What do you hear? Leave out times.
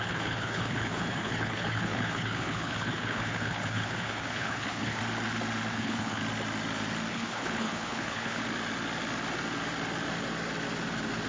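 Kubota compact tractor's diesel engine running steadily as the tractor drives through a flooded rice paddy.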